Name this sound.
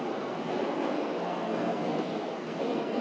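train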